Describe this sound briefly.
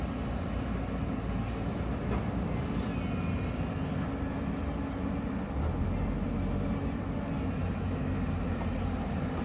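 Hyundai crawler excavator's diesel engine running steadily under load as it works the hillside, with a steady mechanical hum over the engine.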